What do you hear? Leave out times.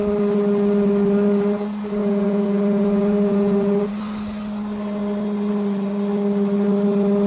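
Handheld sander running steadily against a car's lower door panel, sanding the paint down to bare metal.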